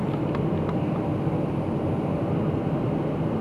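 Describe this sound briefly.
Steady cabin noise of a Boeing 757-200 on its approach, heard from a window seat over the wing: a constant engine hum under an even rush of airflow.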